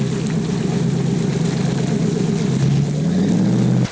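Boat outboard motor running at a steady speed, its pitch rising as it is throttled up about three seconds in, then cutting off suddenly near the end.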